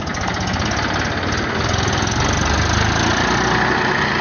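Massey Ferguson 7235 DI tractor's three-cylinder diesel engine running under load as it pulls a trailer heavily loaded with firewood. The steady diesel clatter grows louder as the tractor draws near and passes.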